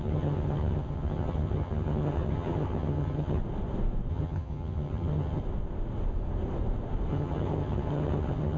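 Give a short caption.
Steady road noise of a moving car: engine and tyre hum on a wet, slushy road.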